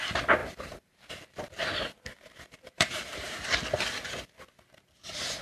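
Paper rustling as book pages are turned and leafed through, in several short scraping bursts with a few light taps in between.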